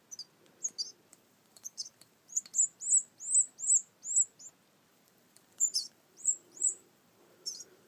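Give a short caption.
Baby canary's high-pitched begging cheeps as it is hand-fed.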